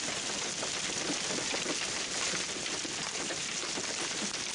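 Steady patter of rain falling after a hailstorm, many fine drops ticking at an even level.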